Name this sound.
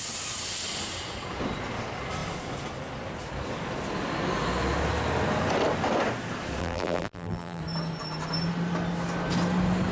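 forklift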